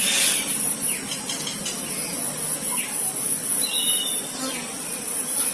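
Steady high-pitched insect drone, with a couple of short bird chirps about four seconds in. A brief squish of hands mixing spiced mango pieces in a steel bowl comes just after the start.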